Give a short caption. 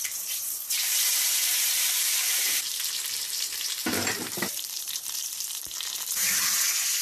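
Mustard seeds and fenugreek crackling and popping in hot oil in a pan.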